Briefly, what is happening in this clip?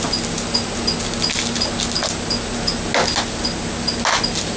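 A kitten scampering and pouncing on a laminate floor while batting at a toy on a stick: irregular light taps and clicks.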